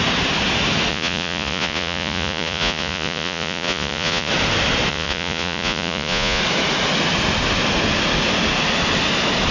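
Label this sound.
waterfall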